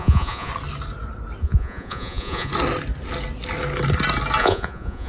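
Toy cars being handled and scraped across a surface: scattered rubbing and scraping with small knocks, and one sharp knock near the end.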